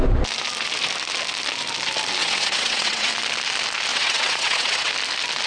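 Wind buffeting the microphone for about a second, then a sudden change to a burning house crackling, with dense popping and snapping over a steady hiss.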